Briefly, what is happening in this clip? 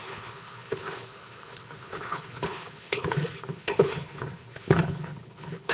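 Wooden spoon stirring and turning chicken pieces in a metal cooking pot, knocking and scraping irregularly against the pot, over a faint sizzle of the chicken frying in spiced oil.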